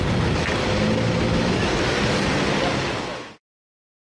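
Wind buffeting the microphone over the steady low running of vehicle engines, cutting off suddenly about three and a half seconds in.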